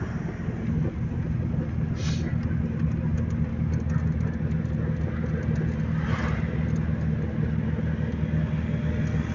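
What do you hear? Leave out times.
Steady engine and road noise of a car driving, heard from inside the cabin as a low hum. A few brief louder swishes pass over it.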